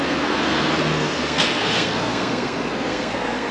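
Passing city road traffic: a steady wash of tyre and engine noise, with a vehicle's low engine hum through the middle and a short hiss about one and a half seconds in.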